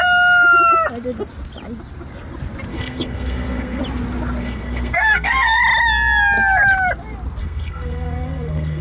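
A rooster crowing twice, each crow a long held call of about two seconds: one right at the start and another about five and a half seconds in.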